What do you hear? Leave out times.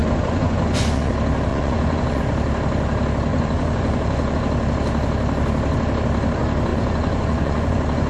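Caterpillar C13 ACERT diesel engine of a NABI 40-foot transit bus, heard from the rear seats.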